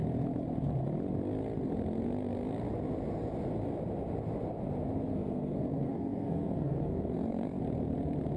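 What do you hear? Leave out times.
Dirt bike engine running continuously under riding load, its pitch rising and falling as the throttle is opened and closed.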